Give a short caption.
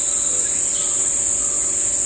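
Tropical forest insect chorus.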